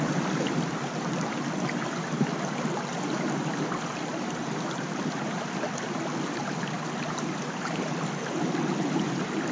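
Steady rush of a shallow creek flowing over rocks, with a few faint ticks and one small click about two seconds in.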